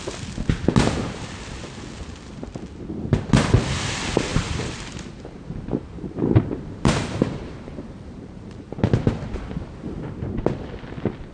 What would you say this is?
2023 New Year Celebration on Pattaya Beach with Loud Fireworks, recorded with Audio Technica USB audio interface and de-clipped with iZotope RX 8.
explosion, new-year, boom, fireworks, beach